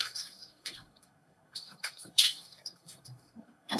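Takadai braiding bobbins (tama) clacking together as threads are moved one by one across the stand: a handful of separate sharp clicks at irregular intervals, the loudest about midway.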